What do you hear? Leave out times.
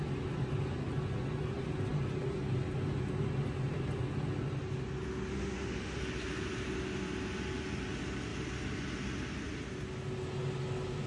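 John Deere tractor engine running with a steady low drone and a constant hum.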